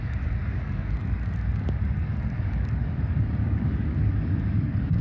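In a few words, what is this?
vehicle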